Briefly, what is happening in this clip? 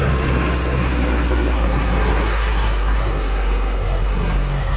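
Zetor 7245 tractor's four-cylinder diesel engine running steadily.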